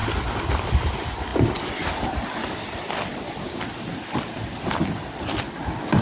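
Plastic kayak hull dragged over dry leaves and dirt: a steady scraping rustle, with a few louder crunches of leaves and twigs underfoot.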